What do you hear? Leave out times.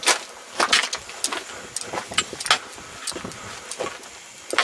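Footsteps crunching on loose rock and gravel on a rocky mountain path.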